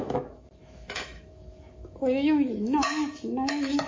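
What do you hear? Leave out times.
Metal spoon clinking against a glass spice jar and a ceramic bowl in a few separate taps, one with a short ring, as seasoning is knocked out.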